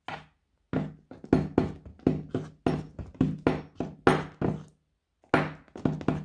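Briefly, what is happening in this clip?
Metal spoon stirring hair mousse and clear glue in a plastic cup, knocking and scraping against the cup wall.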